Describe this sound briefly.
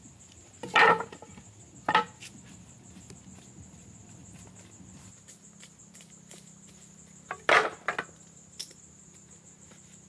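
Wood being chopped with a blade.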